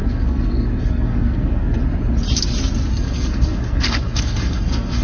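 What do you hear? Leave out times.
Steady low rumble of a parked vehicle's engine idling, heard from inside the cabin.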